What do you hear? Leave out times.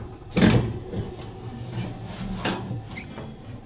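Glass baking dishes being slid onto the metal racks of a gas range oven: knocks and scrapes.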